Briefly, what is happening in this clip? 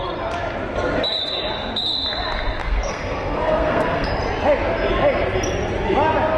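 Basketball game sound in an echoing gymnasium: a basketball bouncing on the hardwood floor amid players' and spectators' voices calling out and talking throughout.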